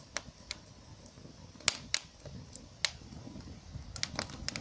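Not-quite-dry aspen sticks burning in a small stainless-steel wood stove, crackling with irregular sharp pops that come thicker near the end, over a low rumble.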